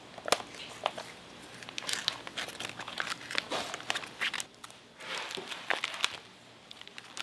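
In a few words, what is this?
plastic packaging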